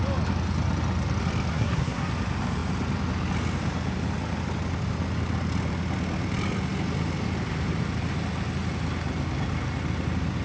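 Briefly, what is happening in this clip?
Diesel engine of a crane truck running steadily while its truck-mounted Palfinger knuckle-boom crane lowers a load.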